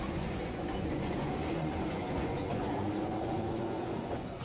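Glasgow Corporation double-deck electric tram running along the rails, its wheels rumbling and clattering on the track, with a steady humming tone partway through.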